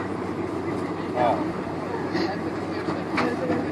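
Steady cabin noise inside a Boeing 747-400 rolling along the runway after landing, with short bits of passengers' voices about one and a half seconds in, and again near two and a half and three and a half seconds in.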